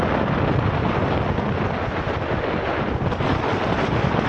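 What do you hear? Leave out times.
Wind buffeting the microphone on the deck of a moving ferry, over the low rumble of the ship and the rush of its wake along the hull.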